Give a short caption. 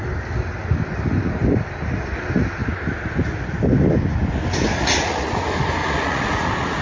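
Distant freight train rolling past, a steady low rumble with wind on the microphone.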